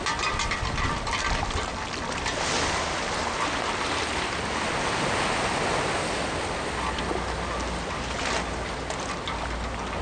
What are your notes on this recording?
Small port, Traffic Sound, Sound tide, Zoom H2n MS +XY